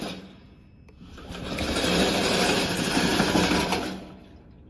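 Remote-control tracked mower's brushless electric drive motors and gearboxes whirring as the machine drives on its tracks with the gasoline engine off. The whir fades out just under half a second in, starts again about a second later, and stops about four seconds in.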